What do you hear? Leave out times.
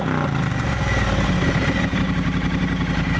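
Triumph Bonneville Bobber Black's 1200 cc parallel-twin engine running at a standstill.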